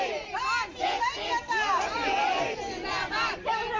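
Crowd of protesters shouting slogans together, many voices overlapping in a loud, rhythmic chant.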